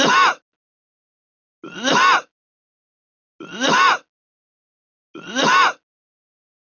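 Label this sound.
cough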